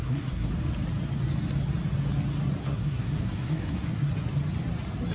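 Steady low rumbling background noise, with a brief faint high chirp about two and a half seconds in.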